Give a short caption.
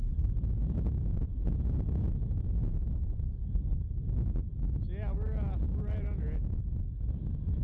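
Strong wind buffeting the microphone under a thunderstorm, a steady low rumble throughout.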